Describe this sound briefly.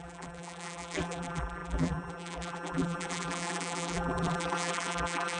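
Strong wind buffeting the microphone in irregular low thumps over the steady hiss of choppy sea.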